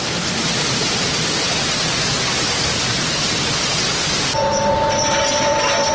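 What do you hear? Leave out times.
Fishing trawler machinery running with a dense, even mechanical noise.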